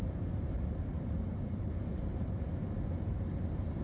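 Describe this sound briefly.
Airbus A320-family airliner's jet engines and airflow heard from inside the cabin as the aircraft rolls along the runway: a steady, loud low rumble with a faint whine over it.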